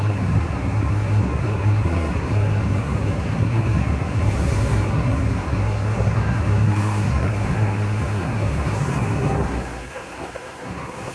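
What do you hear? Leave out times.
Small harbour ferry under way: its engine runs with a steady low hum, mixed with water rushing and splashing along the hull and wind on the microphone.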